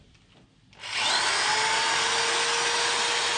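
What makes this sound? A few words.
drywall screwdriver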